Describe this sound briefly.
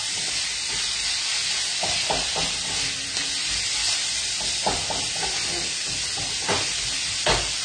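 Vegetables sizzling in oil in a frying pan on a gas stove, a steady hiss. It is broken by several short knocks and clinks of a utensil against the pan.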